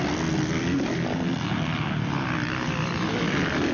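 450cc four-stroke motocross bikes running hard on the track, their engines revving up and down in overlapping tones.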